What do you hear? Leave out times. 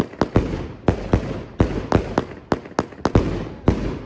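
A multi-shot consumer firework cake firing a rapid, loud barrage.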